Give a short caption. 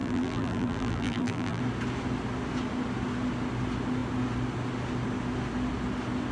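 Steady low mechanical hum with a constant pitched drone and no change in level.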